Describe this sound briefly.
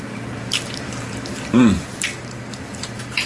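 Close-up eating sounds: a few sharp, wet mouth clicks and smacks while chewing.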